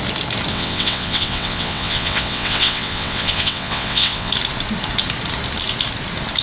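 Steady fine crackling and sizzling from a hot pan on a gas stove.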